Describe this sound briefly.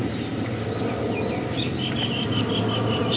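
Poultry calling: repeated short chirping calls.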